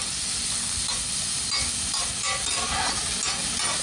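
Sliced bell peppers frying on a hot teppanyaki griddle, with a faint sizzle. A chef's metal spatula and fork tap and scrape against the steel plate in a string of sharp clicks.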